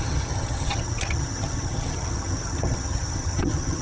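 Insects chirring steadily at one high pitch, with a few short, sharp clicks from the spinning rod and reel as the bait is cast and reeled in.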